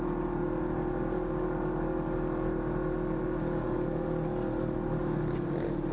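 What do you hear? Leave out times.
Side-by-side UTV engine running steadily while driving a dirt trail, its pitch wavering up and down with the throttle.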